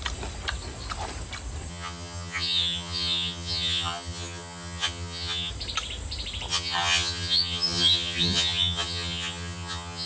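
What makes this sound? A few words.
bird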